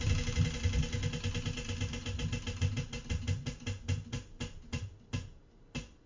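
Tabletop prize wheel spinning, its pointer clicking rapidly against the pegs; the clicks slow steadily and stop a few seconds later as the wheel comes to rest.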